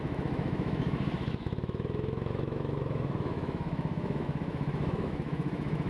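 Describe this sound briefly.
Rental go-kart's engine running steadily under way, heard from the kart itself with tyre and chassis noise.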